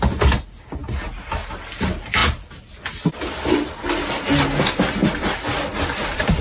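A cardboard shipping box being opened and unpacked: scraping and rustling of cardboard and foam packing blocks being pulled out, with scattered knocks and one sharp knock about two seconds in.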